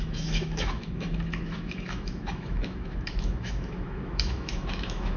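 Cooked crab being eaten by hand: a run of small clicks and crackles of shell being picked apart with the fingers, with biting and chewing as the meat goes to the mouth.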